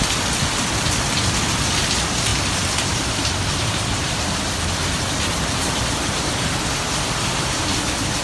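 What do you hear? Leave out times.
Steady rain falling, a constant even hiss.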